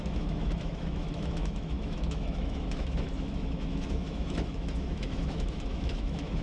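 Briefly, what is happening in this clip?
Chevrolet K5 Blazer's engine running steadily as it drives slowly down a rough gravel trail, with frequent small rattles and knocks from the body and tyres over the stones, heard from inside the cab.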